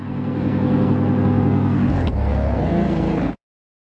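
Paramotor's Vittorazi Moster 185 two-stroke engine running loud and steady at high power, its note dipping and wavering a little past two seconds in; the sound cuts off abruptly near the end.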